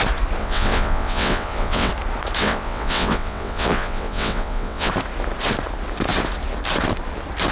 sonopoetic path, Maribor, Slovenia - walking poem
snow, steps, spoken words, bells